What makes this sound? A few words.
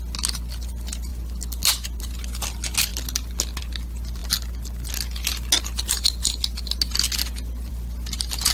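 Lego bricks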